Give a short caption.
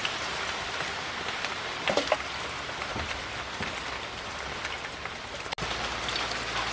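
Steady rain hissing, with a few light knocks.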